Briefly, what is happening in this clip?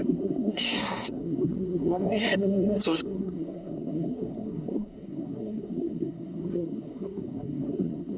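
Reversed and remixed fragments of speech forming a continuous garbled murmur, from a necrophonic sound bank used for spirit-communication (ITC) sessions. Short sharp hisses break through now and then.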